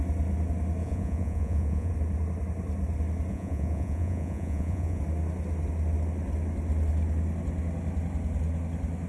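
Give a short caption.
1955 Ford Thunderbird's 292 cubic-inch Y-block V8 idling steadily.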